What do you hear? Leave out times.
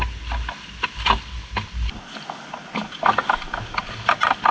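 Footsteps in sandals scuffing and crunching over rough rock.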